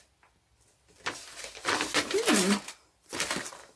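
Crinkling and rustling of parcel packaging being handled in a few short bursts. About halfway through comes a short, low tone that rises and then falls.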